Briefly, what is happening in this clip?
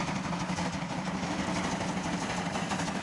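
A DR class 52.80 steam locomotive.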